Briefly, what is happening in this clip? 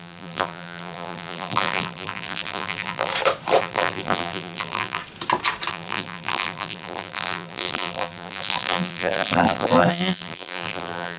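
Scattered light clicks and taps of stamping supplies, a clear acrylic stamp block and stamps, being handled and set down on a craft mat.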